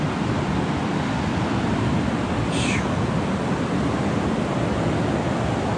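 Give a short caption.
Steady rushing of a mountain river running over rocks in rapids.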